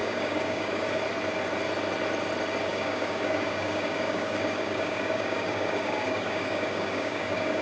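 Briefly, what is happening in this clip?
Reef Octopus needlewheel protein skimmer running steadily: an even pump hum with a constant tone, over a rushing hiss of air and water churning through the skimmer.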